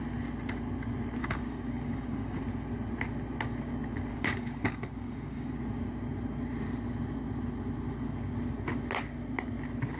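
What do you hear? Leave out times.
Plastic Blu-ray cases being handled, knocked together and set down, giving about a dozen scattered sharp clicks and clacks over a steady low hum.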